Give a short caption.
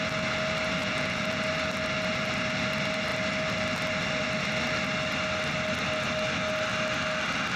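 Fuji Dream Airlines Embraer regional jet's twin turbofan engines at taxi idle as the jet taxis. A steady engine whine holds one constant tone, with a hiss and low rumble beneath it.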